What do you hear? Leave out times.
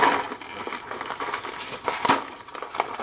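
Plastic snack wrapper crinkling and crackling in irregular bursts as it is handled to be opened.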